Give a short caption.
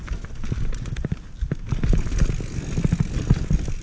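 Mountain bike riding down a dirt forest singletrack: a continuous rough rumble of tyres on dirt and the bike rattling over bumps, rising and falling with the terrain, with scattered sharp clatters.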